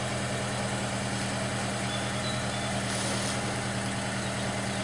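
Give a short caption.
A vehicle engine idling steadily with a low, even hum.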